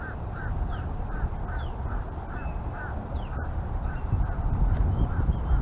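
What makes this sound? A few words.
bird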